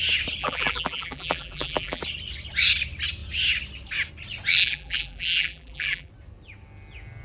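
A bird squawking in a rapid string of short, harsh, raspy calls with sharp clicks among them, thinning out near the end.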